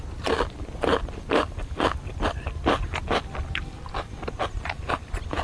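Close-up crisp crunching of raw cucumber being bitten and chewed, about two sharp crunches a second, starting about half a second in.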